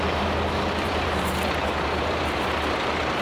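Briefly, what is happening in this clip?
Sanriku Railway diesel railcar idling while stopped on the bridge, a steady low engine hum heard from a distance under a broad hiss.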